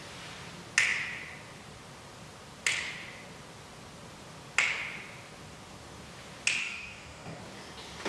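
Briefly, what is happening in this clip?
Percussion clicks.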